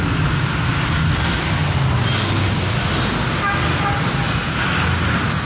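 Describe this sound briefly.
Road traffic ambience.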